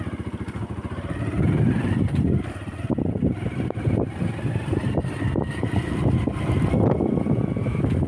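Motorcycle engine running, heard from the rider's seat: an even pulsing idle for about the first second and a half, then louder and uneven as the bike pulls away and rides along the road.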